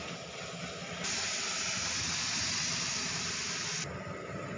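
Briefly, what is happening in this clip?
Hitachi Zaxis 210-5G excavator's diesel engine running as the machine travels on its freshly joined steel tracks.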